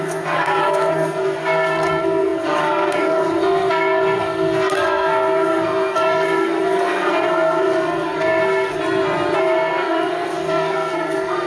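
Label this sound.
church bell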